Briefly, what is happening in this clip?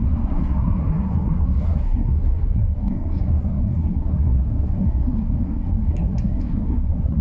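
Steady low rumble of a car driving on an open road, engine and tyre noise at a constant speed.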